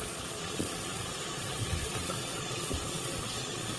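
Kitchen faucet running steadily into a stainless steel sink while raw chicken is rinsed by hand under the stream.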